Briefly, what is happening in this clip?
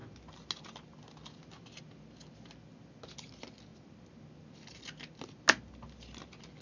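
Football trading cards being handled by hand: faint scattered clicks and snaps as cards are flicked through and set down, with about five louder snaps spread through.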